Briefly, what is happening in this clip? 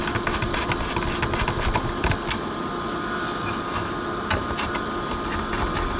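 Scattered clicks, taps and light rattles of small tools and metal parts being handled on a workbench.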